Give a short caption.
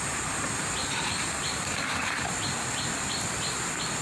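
Outdoor ambience: a steady high hiss.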